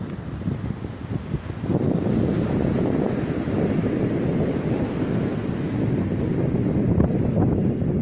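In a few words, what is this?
wind noise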